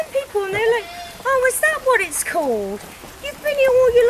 Efford Walk One: About planting up Efford Valley - About planting up Efford Valley
Plymouth, UK